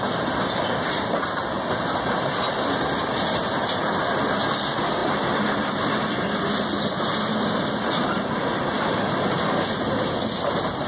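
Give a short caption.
Freight cars (boxcars, tank cars, covered hoppers) rolling past close by: a steady rumble of steel wheels on rail, with a few sharp clicks and clanks.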